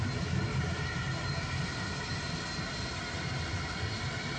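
ATR 72 twin-turboprop's Pratt & Whitney PW127 engines and propellers running at high power on the takeoff roll: a loud, steady propeller drone with a thin high whine above it.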